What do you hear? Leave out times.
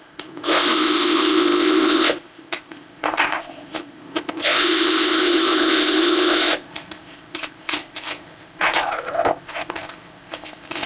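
Cordless drill-driver backing out the crankcase screws of a Minarelli AM6 moped engine.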